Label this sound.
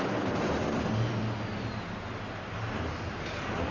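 diesel truck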